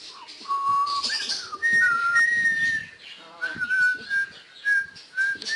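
Clear whistling: a held note, then rising glides and a long high note, then a run of short notes about two a second.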